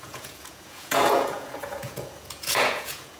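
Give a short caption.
Kitchen knife cutting an onion and green peppers on a wooden cutting board.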